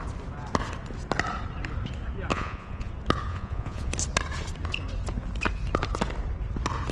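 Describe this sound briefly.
Pickleball paddles striking the plastic ball during rallies: sharp pops at irregular intervals, with voices behind them.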